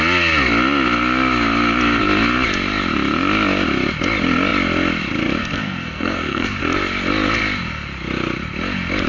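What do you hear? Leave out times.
Dirt bike engine running hard on a woods trail, its revs rising and falling again and again as the rider opens and closes the throttle through the turns.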